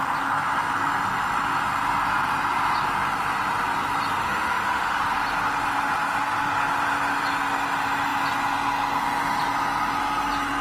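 Radio-controlled model excavator, a Liebherr R 960, working with a steady whine from its motor and hydraulics as it digs and swings.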